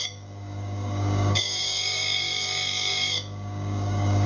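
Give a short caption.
Electric saw-blade sharpening machine grinding a large circular saw blade's teeth one by one, with a steady motor hum throughout.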